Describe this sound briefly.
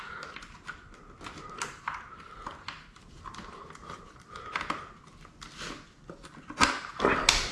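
Handling noise: scattered clicks, taps and rustling as a hand tool and the bike's ignition key with its keychain are handled.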